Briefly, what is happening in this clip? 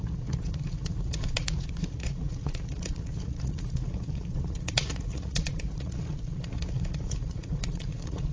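Open fire burning and crackling, with frequent irregular sharp pops over a steady low rumble.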